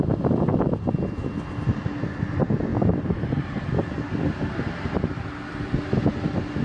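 A vehicle engine running with a steady low hum, over wind buffeting and handling knocks on a phone microphone.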